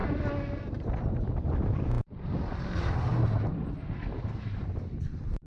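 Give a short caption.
Strong wind buffeting the microphone over a race car engine running hard up the hill.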